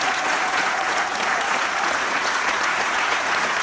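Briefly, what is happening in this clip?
Audience applauding in a hall: loud, dense, steady clapping that breaks out suddenly just before and keeps going without letting up.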